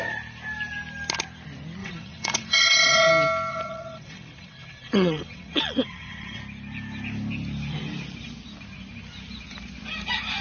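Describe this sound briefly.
Farmyard chickens.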